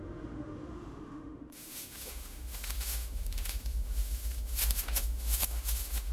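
Feet scuffling and crunching through dry leaf litter as two men stumble and grapple, with many short crackles over a constant low rumble. These start abruptly about one and a half seconds in, after a muffled low drone.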